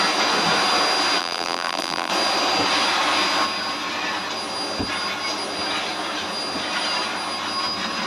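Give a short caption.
Canister vacuum cleaner running at full speed.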